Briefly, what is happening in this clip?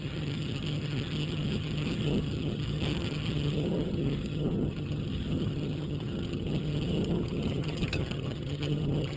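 Giant XTC 29er mountain bike rolling along a dirt and gravel singletrack: tyres rumbling and the bike rattling over rocks, mixed with wind rushing over the microphone.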